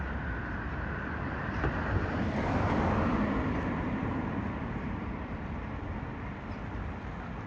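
A road vehicle passing by: a swell of noise that builds to a peak about two and a half seconds in and then fades away.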